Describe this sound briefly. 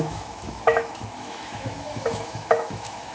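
A few short, separate taps and clinks as garlic is cut by hand into a frying pan of oil, the knife and pieces touching the pan.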